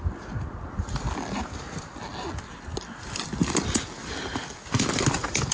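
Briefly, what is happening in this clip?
Footsteps of hikers in boots walking through dry forest deadfall: an uneven run of steps on dry ground with twigs and sticks snapping underfoot, a few sharp cracks louder than the rest.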